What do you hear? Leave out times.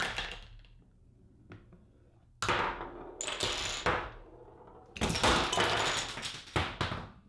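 Chain-reaction contraption on a wooden table: a string of small knocks, clicks and clatters as balls, wooden sticks and small boxes tip, fall and roll.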